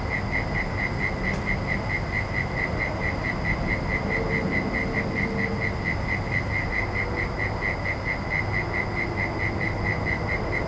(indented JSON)
{
  "title": "Currumbin QLD, Australia - Sounds of the night",
  "date": "2015-03-27 18:45:00",
  "description": "This was recorded in my garden on a warm night in March. The sun had set. We live in between a creek and hinterland and also close to an airport. Crickets, dogs barking, planes, traffic, geckos, someone in the house typing on their laptop. Recorded on a Zoom H4N.",
  "latitude": "-28.14",
  "longitude": "153.48",
  "altitude": "5",
  "timezone": "Australia/Brisbane"
}